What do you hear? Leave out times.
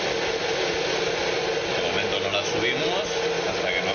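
Hand-held immersion blender running on its lowest speed with the blade held against the bottom of a tall glass jug, emulsifying egg, oil and garlic into ajoaceite (garlic mayonnaise). A steady motor whine on one pitch.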